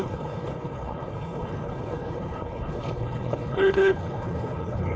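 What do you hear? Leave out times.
Steady engine and road noise inside the cabin of a moving Mahindra Marazzo in traffic.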